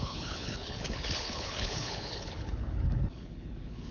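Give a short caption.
Electric motor and gearbox of an MN99S Defender 90 scale RC crawler whining as it drives, its tyres and body pushing through grass and dirt. Late on there is one brief loud thump.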